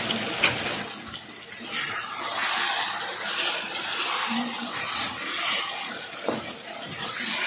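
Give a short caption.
Beef-rib rendang cooking in a frying pan and stirred with a wooden spatula.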